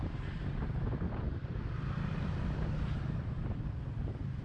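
Wind buffeting the microphone on a moving motor scooter, with the scooter's engine and road noise running steadily underneath.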